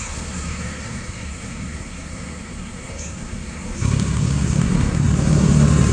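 Field Marshal 5/6 hp single-cylinder, water-cooled diesel engine, a Lister CS-type, running steadily at its slow governed speed of about 650 rpm. The low running sound becomes abruptly louder about four seconds in.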